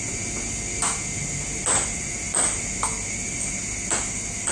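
Table tennis rally: the ball striking the rubber paddles and bouncing on the table, a run of sharp clicks at uneven intervals starting about a second in.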